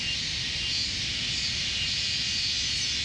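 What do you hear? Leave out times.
Pork belly sizzling steadily on a cast-iron griddle over a camp stove, a continuous hiss with a low rumble underneath.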